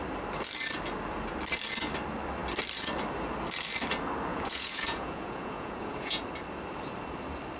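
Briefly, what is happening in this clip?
Hand ratchet wrench tightening a piston oil-spray nozzle bolt.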